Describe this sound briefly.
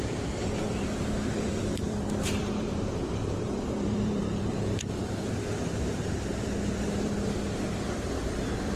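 A steady low mechanical hum like a distant running motor.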